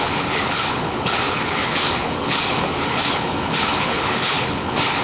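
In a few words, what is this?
steam locomotive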